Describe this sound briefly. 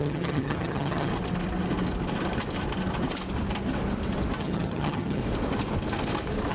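Alpine coaster sled's wheels running fast along a tubular steel track: a loud, steady rumble with a low hum that rises and falls in pitch as the sled speeds up and slows through the curves.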